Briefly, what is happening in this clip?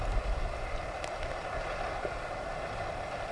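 Fire engine's diesel engine running at a distance, a steady drone.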